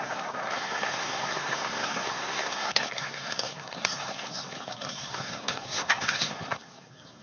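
Thick mutton curry sizzling in a steel kadai as a wooden spatula stirs it, with scattered scrapes and knocks of the spatula against the pan. The curry is cooked down and nearly done. The sound cuts off suddenly a little before the end.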